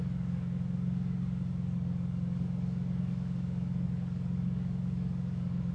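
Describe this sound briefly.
BMW E46 M3's S54 inline-six idling through a BimmerWorld race exhaust with resonator, heard inside the stripped cabin as a steady low drone.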